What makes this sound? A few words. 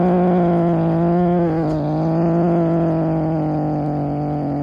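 cat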